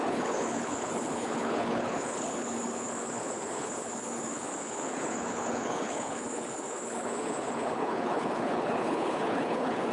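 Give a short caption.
N700-series Shinkansen train pulling slowly into the platform: a steady rolling rumble.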